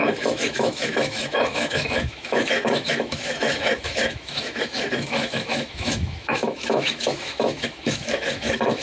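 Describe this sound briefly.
Pestle grinding chilies, ginger, kencur and garlic into a paste against a stone mortar (cobek): continuous irregular scraping and crushing strokes.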